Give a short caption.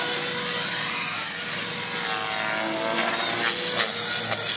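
Radio-controlled JR Forza 450 helicopter flying: a steady high whine from its rotor head and drive.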